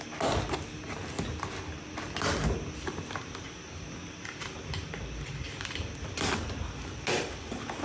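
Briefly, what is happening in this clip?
Taped cardboard box being torn open by hand: irregular rustling and crackling of cardboard and packing tape, with several sharp rips.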